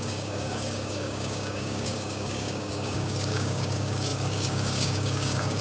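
Steady hum of an electric motor, likely a bakery machine, which gets louder about three seconds in. Over it is the quick rustling hiss of flour being shaken through a hand sieve into a metal bowl.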